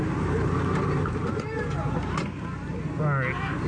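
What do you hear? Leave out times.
Steady low hum of fairground ride machinery, with background voices and a few sharp clicks.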